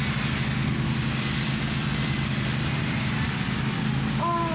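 Several riding lawn mower engines running steadily as the mowers drive past in a line. Near the end a held pitched wail starts and slides slowly downward.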